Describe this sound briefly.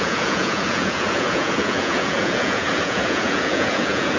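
Small waterfall pouring into a rocky pool: a loud, steady rush of churning white water.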